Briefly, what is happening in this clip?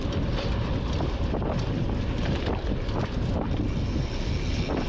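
Wind buffeting the microphone of a camera riding along on a moving mountain bike: a dense low rumble, broken by frequent short, irregular knocks and rattles from the bike running over rough ground.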